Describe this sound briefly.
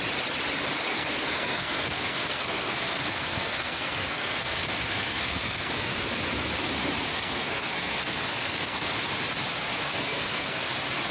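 Hailstorm: hail and heavy rain pouring down in a steady, dense rush.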